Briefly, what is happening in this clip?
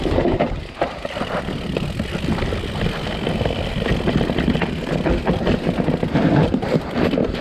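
Mountain bike descending a dirt forest trail: a steady rumble of knobbly tyres on dirt, with the bike clattering and knocking over roots and bumps.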